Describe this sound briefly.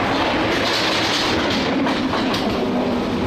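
Ghost-train ride car running along its track, wheels rumbling and clattering.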